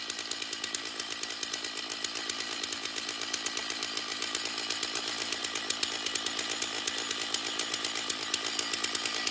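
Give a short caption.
Stihl MS660 two-stroke chainsaw being started from cold.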